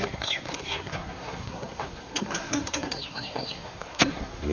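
Village birds: chickens clucking in short low bursts and small birds chirping, including a run of four quick repeated notes, with a single sharp click about four seconds in.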